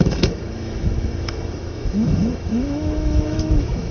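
Two sharp knocks in quick succession in the first half second as a snapper is handled on a plastic fish-measuring board, then a faint voice murmuring briefly, over a steady low rumble.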